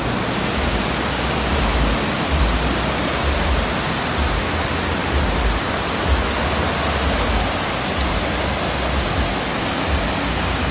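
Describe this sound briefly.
Small waves washing up the sand at the water's edge, a steady rush of surf, with a low, uneven rumble of wind on the microphone.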